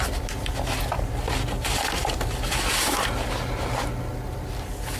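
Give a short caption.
Paper and cardstock being handled: the pages of a handmade altered file folder and its traveler's notebook insert turned and shifted, giving soft rustles and light taps.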